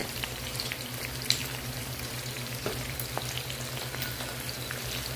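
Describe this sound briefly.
Fried eggplant slices in a frying pan, oil sizzling steadily with scattered small pops, over a steady low hum.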